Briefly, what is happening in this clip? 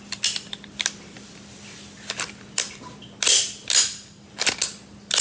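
Sharp metal clicks and snaps from a homemade non-firing dummy URU submachine gun's action as it is cocked, dry-fired and its selector switched, checking function in each selector position. Irregular clicks come in clusters.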